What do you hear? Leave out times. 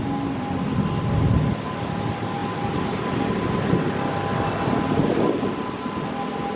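Road traffic passing on a wet road.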